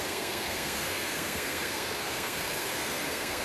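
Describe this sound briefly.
Long-distance passenger train passing close by at speed without stopping: a loud, steady rush of wheels on rails and moving air.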